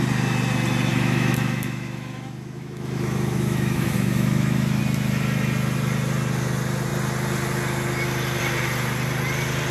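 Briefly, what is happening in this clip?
Ride-on lawn mower engine running steadily as the mower and its rear collector bag pick up fallen leaves.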